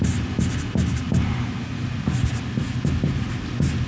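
Marker pen writing on a whiteboard: faint, irregular taps and short squeaks of the tip as symbols are drawn.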